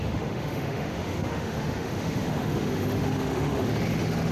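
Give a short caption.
Steady city street traffic noise, a low rumble of vehicles.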